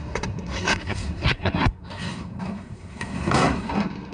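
Three quick light knocks about one and a half seconds in, then a brief rustle near the middle, over a faint low hum: handling noise.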